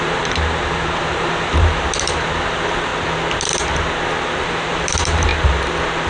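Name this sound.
ratchet wrench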